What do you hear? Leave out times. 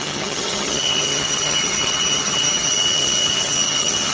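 Four-spindle CNC wood router running and cutting grooves into a wood panel: a steady loud cutting noise with the spindle's whining tones, some of which fade in and out as the cutter travels.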